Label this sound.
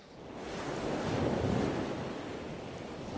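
ocean waves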